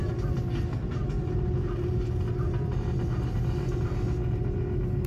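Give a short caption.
Airliner cabin noise of an Airbus A330-200 taxiing, heard from a seat over the wing: a steady low rumble of the jet engines at low power with a constant hum above it.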